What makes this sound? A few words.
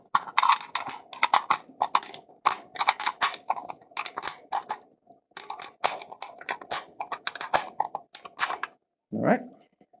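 magazine loading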